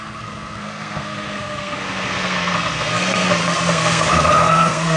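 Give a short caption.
Fiat 850 rally car's small four-cylinder engine at high revs, its pitch climbing slowly as it pulls away.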